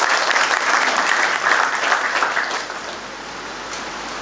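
Audience clapping, a dense patter of many hands that dies away about three seconds in.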